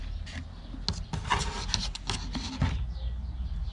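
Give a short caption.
Plastic bottle, clear plastic tubing and wire being handled on a tabletop.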